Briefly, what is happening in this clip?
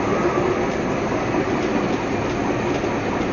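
Boat's inboard engine idling steadily while still warming up, heard through the open engine hatch.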